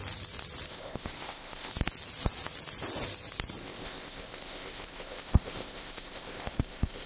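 Sweet soy and onion sauce sizzling and bubbling in a steel wok over a gas flame: a steady hiss with scattered sharp pops.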